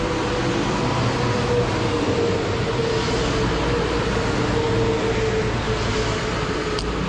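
Steady rushing noise with a faint, even hum running through it.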